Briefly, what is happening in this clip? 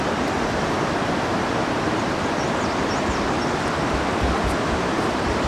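Steady rushing noise, with gusts of wind buffeting the microphone.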